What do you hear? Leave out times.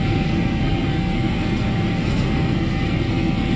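Steady cabin noise inside a Boeing 777-300ER climbing out: a low rumble of airflow and its GE90-115B turbofans at climb power.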